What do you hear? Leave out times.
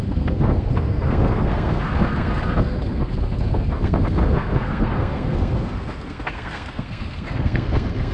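Wind buffeting the camera microphone of a mountain bike descending a dirt trail, with tyre noise on the dirt and a steady run of rattles and knocks from the bike over bumps.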